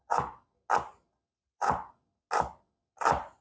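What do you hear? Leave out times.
Cleaver chopping small white onions on a paper plate set on a granite counter: about a dozen separate knocks of the blade.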